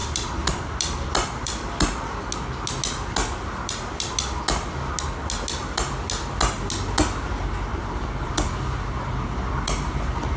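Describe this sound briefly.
Small glossy blue pool tiles tapped against each other, making sharp clicks.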